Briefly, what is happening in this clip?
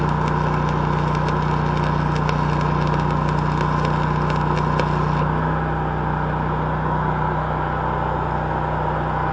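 Stick-welding arc on a 7018 electrode crackling steadily as a fillet weld is run, over the steady running of the Lincoln Ranger engine-driven welder's engine.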